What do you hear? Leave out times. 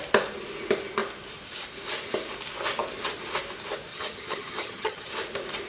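Shaving brush working Cella shaving-soap lather over the cheeks, chin and neck.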